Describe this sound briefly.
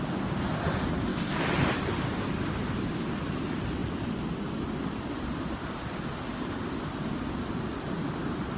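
Ocean surf breaking and foaming water washing through narrow channels in rocky tide-pool ledges: a steady rushing wash.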